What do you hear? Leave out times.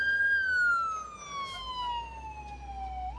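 Fire truck siren wailing as the truck approaches and passes.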